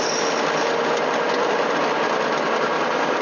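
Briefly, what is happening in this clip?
Locomotive running, heard from inside its cab: a steady engine drone with clatter.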